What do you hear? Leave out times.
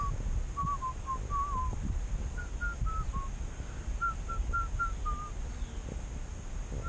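A man whistling a tune, a long run of short notes moving up and down around one middle pitch, over a steady low rumble.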